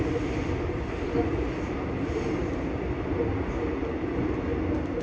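Steady wheel-on-rail running noise heard inside a Seoul Subway Line 9 passenger car, a trailer car rather than a motor car.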